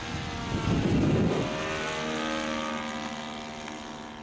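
Radio-controlled model airplane's engine running steadily in flight, with a louder, rougher swell about a second in, then easing off as the plane moves away.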